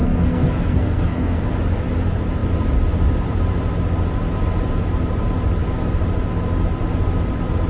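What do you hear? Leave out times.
Interior sound of a diesel multiple-unit passenger train under way: a steady low rumble of wheels on track and running gear.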